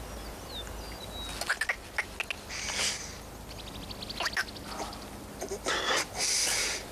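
A man gulping a drink in a few sharp swallows, followed by breathy exhales and snorts through the nose.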